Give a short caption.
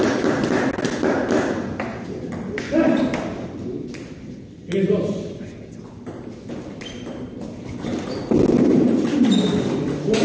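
Table tennis ball knocking sharply off bats and table in a string of short clicks, with voices talking in the background.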